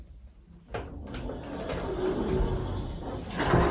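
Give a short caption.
Lift car's automatic sliding doors closing after a floor call.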